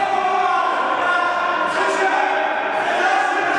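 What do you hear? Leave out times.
Indoor floorball play echoing in a large sports hall: the plastic ball and sticks clacking, footsteps and shoe squeaks on the wooden floor, and players calling out.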